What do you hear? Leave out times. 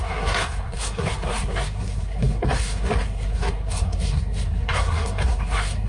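Hands shaping a loaf of yeast bread dough on a floured wooden board: many short, irregular scuffs, rubs and soft taps as the dough is patted, rolled and pushed across the wood.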